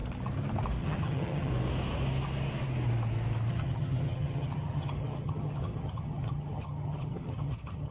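Hooves of a pair of carriage horses clip-clopping steadily on the paved street as they pull a calèche at a walk. A steady low hum runs under the hoofbeats through roughly the first half.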